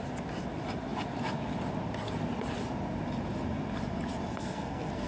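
Steady hum of street traffic, with a few small clicks and scrapes from a plastic fork in a plastic takeaway container.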